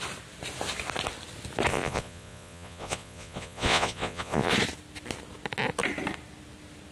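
Handling noise: scattered clicks, knocks and short rustling bursts as the phone and hands move about the parked GoPed scooter, whose engine is not running. A faint steady hum comes in about four and a half seconds in.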